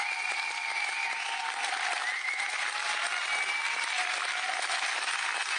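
Concert audience applauding: dense, steady clapping with a few thin held tones above it.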